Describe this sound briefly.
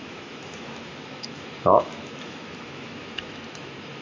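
Sparse, faint clicks of a computer keyboard and mouse.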